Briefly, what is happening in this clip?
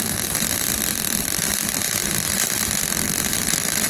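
MIG welder arc crackling steadily while welding steel brackets to tube steel.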